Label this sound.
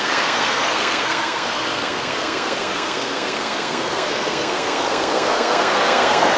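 water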